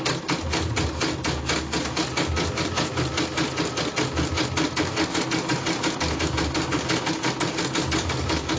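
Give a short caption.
Portable embroidery machine stitching steadily at speed, its needle going up and down with a rapid, even ticking clatter. The machine has just been oiled, which has changed how it sounds.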